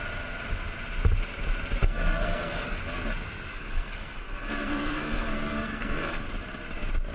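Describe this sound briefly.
Dirt bike engine heard from the rider's helmet, revving up and down along a trail.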